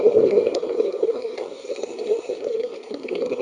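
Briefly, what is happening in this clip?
Muffled underwater bubbling and water noise, a gurgling wash that swells and eases unevenly.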